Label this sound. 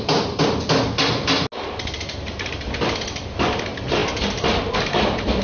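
hammer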